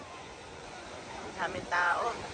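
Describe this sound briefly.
Small ocean waves breaking and washing up on a sandy beach, a steady surf wash with faint voices of people in the water.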